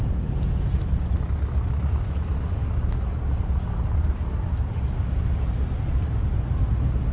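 Steady low engine rumble with a constant hum, as from a motor vehicle running nearby.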